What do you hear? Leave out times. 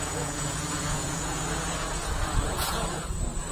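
Hexacopter drone's electric motors and propellers buzzing as it hovers low, the pitch wavering up and down with throttle.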